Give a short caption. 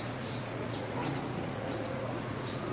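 A dense chorus of high-pitched bird chirps and twitters, many short quick notes one after another, over a steady low hum.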